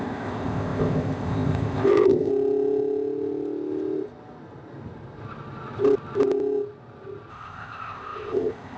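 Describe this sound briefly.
In-cabin sound of a 2019 Mazda MX-5 RF's 2.0-litre four-cylinder engine on track.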